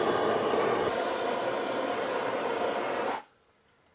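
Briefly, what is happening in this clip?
Hand-held propane torch burning with a steady hissing rush as its flame is played over the wooden atlatl to char it black.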